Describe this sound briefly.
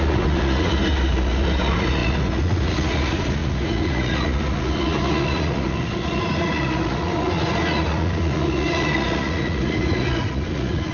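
BNSF freight train passing close by.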